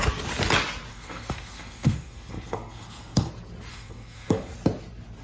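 Hard-boiled eggs knocked against a worktop and bowl to crack their shells for peeling: about six sharp taps, roughly one a second, the loudest about one and a half seconds in.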